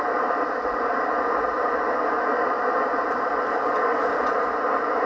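Steady static hiss from an HF ham radio receiver's speaker, tuned to 3.853 MHz lower sideband in the 75-metre band: open band noise between transmissions, cut off sharply above the sideband filter's passband.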